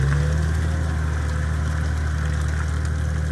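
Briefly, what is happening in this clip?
Off-road 4x4 engines revving and labouring through muddy ruts, the pitch rising and falling again and again with the throttle.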